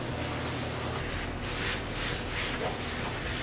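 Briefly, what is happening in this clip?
Cloth rubbing across a glass cooktop in quick back-and-forth wiping strokes.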